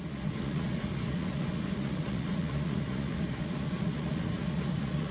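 Loud, steady, low mechanical drone of warehouse background noise.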